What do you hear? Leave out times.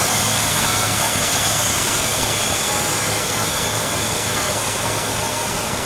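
The 1959 Chevrolet Biscayne's original 283 two-barrel V8 idling steadily.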